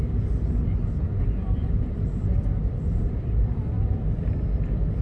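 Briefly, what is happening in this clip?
Steady low rumble of a car's engine and tyre noise, heard from inside the cabin while driving.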